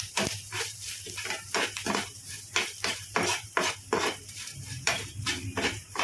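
Metal spatula scraping and tapping in a non-stick pan, stirring coriander seeds, chana dal, dried red chillies, curry leaves and grated coconut as they roast in a little oil for a sambar paste. Quick, irregular strokes, about two to three a second, over a steady low hum.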